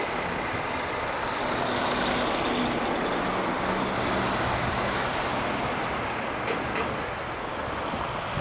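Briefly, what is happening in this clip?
City street traffic.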